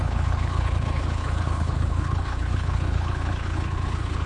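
Mahindra Thar CRDe's diesel engine idling steadily, a deep even rumble with a faint constant whine above it.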